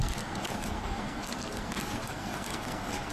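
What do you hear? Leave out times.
Clear plastic bag crinkling and crackling softly as hands grip it and slide a stack of paper stationery out of it.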